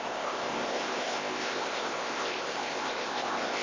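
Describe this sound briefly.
Sea surf washing on the shore.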